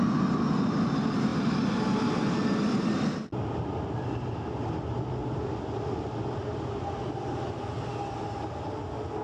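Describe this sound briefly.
Electric train running, with a high whine that slowly falls in pitch.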